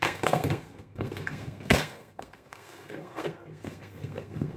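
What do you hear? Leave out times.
Cardboard parcel being torn open and unpacked: packing tape ripping and cardboard flaps crackling, in a series of sharp rips and crackles.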